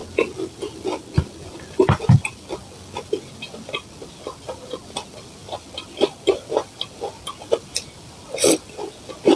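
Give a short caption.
Close-miked chewing of a mouthful of martabak telor, the egg-and-minced-meat stuffed fried pastry: an irregular run of small mouth clicks, a few of them louder.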